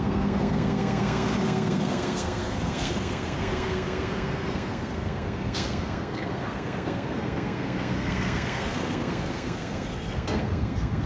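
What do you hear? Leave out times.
A heavy diesel truck with a loaded trailer moving slowly, its engine running steadily with rattling and a few sharp metallic clanks from the rig.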